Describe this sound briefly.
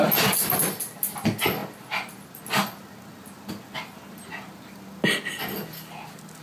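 Dogs play-fighting on a couch: repeated short scuffles and rough play noises.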